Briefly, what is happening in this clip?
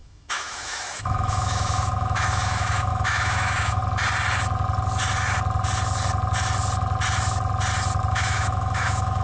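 Airbrush spraying clear varnish in quick repeated pulses of hissing air.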